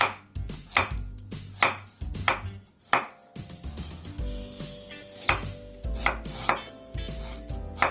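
Chef's knife slicing garlic cloves and then ginger on a wooden cutting board, each cut ending in a sharp knock on the wood, a little faster than one a second, with a short pause near the middle.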